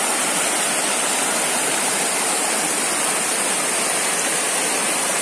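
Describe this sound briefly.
Shallow rocky stream rushing over stones, a steady rush of water.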